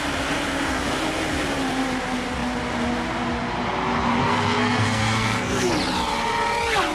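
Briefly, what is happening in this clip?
Drag-racing motorcycles, a supercharged nitro Top Fuel bike and a nitrous bike, launching at full throttle with a sudden loud blast of engine noise and running hard down the strip.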